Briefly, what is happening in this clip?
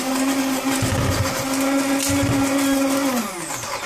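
De'Longhi electric coffee grinder running steadily as it grinds coffee beans on its finest setting.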